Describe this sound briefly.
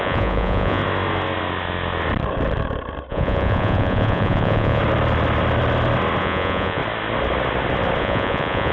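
Snowmobile engine running at speed close to the microphone.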